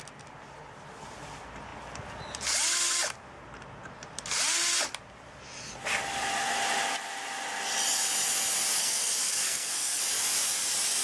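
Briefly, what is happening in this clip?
A quick run of about ten clicks.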